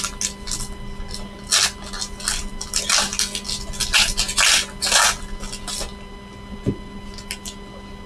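A plastic trading card pack wrapper being torn open and crinkled by gloved hands, in a run of short ripping and crackling sounds that die away about six seconds in.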